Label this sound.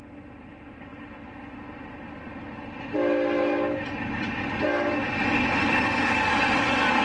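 train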